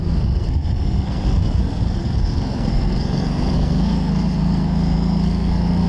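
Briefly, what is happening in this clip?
Off-road buggy engine running at steady revs.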